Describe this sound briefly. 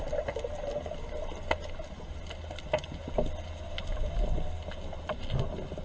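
Underwater sound through a diving camera's housing: a steady rush of water with many scattered sharp clicks and crackles.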